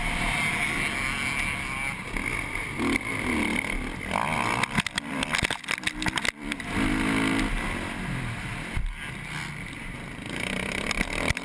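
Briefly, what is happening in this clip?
Four-stroke single-cylinder engine of a TM MX450Fi motocross bike at race pace, its pitch repeatedly rising and falling as the rider opens and closes the throttle through gears and corners.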